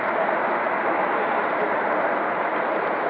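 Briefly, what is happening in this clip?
O scale model freight cars rolling past close by on the next track.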